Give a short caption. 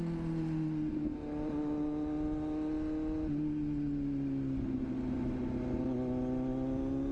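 Inline-four sport motorcycle engine heard from the rider's seat under way, with the revs climbing and dropping through gear changes.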